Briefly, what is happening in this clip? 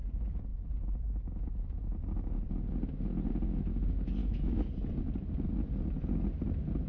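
A car's engine and tyre noise heard from inside the cabin as it drives along a street.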